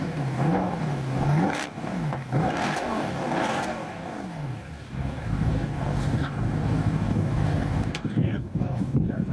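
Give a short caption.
Mercedes-Benz SLS AMG 6.2-litre V8 idling and revved in short blips again and again, each rev a quick rise and fall in pitch before settling back to idle, heard close to the exhaust.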